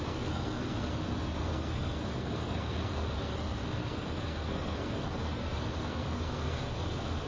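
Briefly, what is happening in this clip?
Cessna 140A's piston engine and propeller running steadily, a loud constant drone with no change in pitch.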